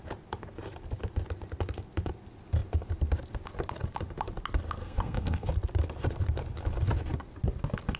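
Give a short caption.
Fingertips tapping rapidly on a cardboard Funko Pop box held close to the microphone: a dense run of light taps.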